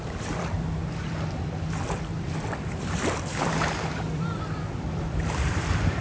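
Wind buffeting the microphone in gusts over a steady low hum, with a couple of faint high chirps.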